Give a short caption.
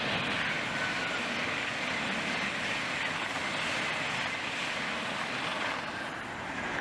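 VR Sm3 Pendolino electric train passing at speed.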